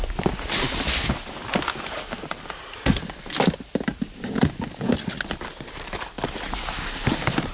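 Gear being handled in an inflatable kayak: scattered knocks and clunks with some rustling, the sharpest four coming between about two and a half and five seconds in.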